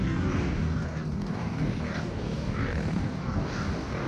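Wind buffeting the camera's microphone in a steady, rough low rumble, with a dirt bike's engine faintly rising and falling in the distance.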